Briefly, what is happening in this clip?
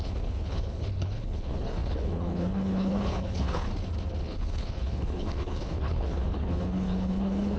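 Rally car engine driven hard, heard from inside the cockpit.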